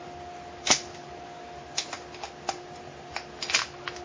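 Scattered light clicks and clacks of small metal screwdriver bits and tools being handled while a Torx bit is picked out, about eight irregular clicks. A faint steady hum runs underneath.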